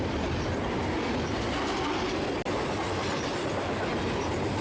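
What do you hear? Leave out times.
Double-stack intermodal freight cars rolling past: a loud, steady noise of steel wheels running on the rails.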